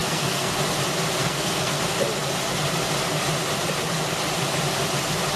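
Small warm-spring waterfall pouring into a rock pool: a steady rush of falling water.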